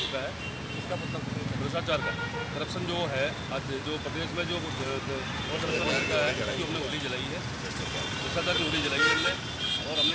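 A man talking over steady road-traffic noise, with vehicle horns sounding now and then, most around the start and near the end.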